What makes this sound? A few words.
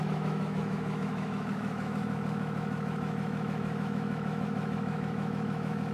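diesel engine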